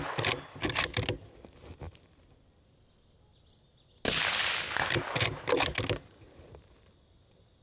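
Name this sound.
rifle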